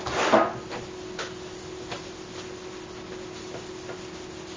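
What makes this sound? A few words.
rag wiping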